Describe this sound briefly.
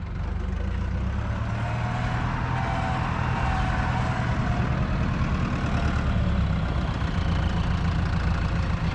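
Farm tractor's diesel engine running steadily, heard from inside the cab.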